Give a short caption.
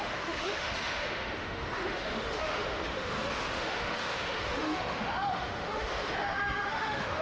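Rink sound of an ice hockey game.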